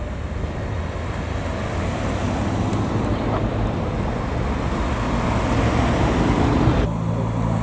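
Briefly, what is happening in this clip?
Modern MINI hatchbacks driving slowly past one after another, their engines and tyres running steadily.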